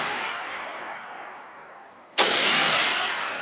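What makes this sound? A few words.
rifle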